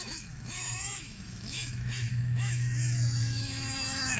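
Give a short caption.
Hobao Hyper 30 Turbo nitro engine of an RC monster truck, revving in short uneven bursts.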